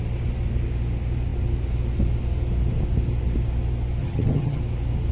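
A car ferry's engines running with a steady low rumble, heard from the open deck.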